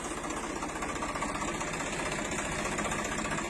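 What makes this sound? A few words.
tractor engine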